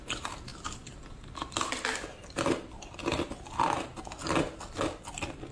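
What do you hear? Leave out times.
A person biting and chewing hard ice cubes.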